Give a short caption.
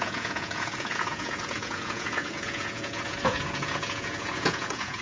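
Kayak bilge pump running after its float switch is lifted, pushing a steady gush of water out through the hull discharge.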